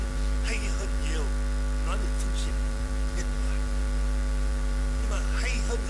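Loud, steady electrical mains hum with many overtones, running without change and drowning out faint speech beneath it.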